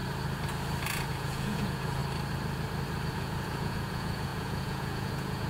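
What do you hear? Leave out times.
A motor vehicle's engine idling.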